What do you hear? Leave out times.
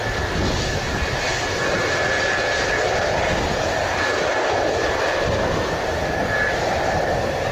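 An F-4EJ Kai Phantom II's twin J79 turbojets run at low power as the fighter taxis past.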